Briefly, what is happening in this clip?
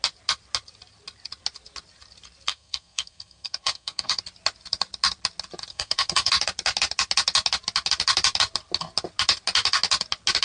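Close-up eating noises from a jelly stick snack squeezed out of its plastic tube: scattered sharp, wet clicks that come faster and faster.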